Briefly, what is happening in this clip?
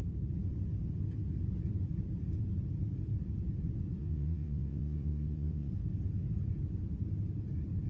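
Steady low cabin rumble of a Boeing 777-200ER climbing after takeoff, its Rolls-Royce Trent 800 engines and the airflow heard from inside the passenger cabin.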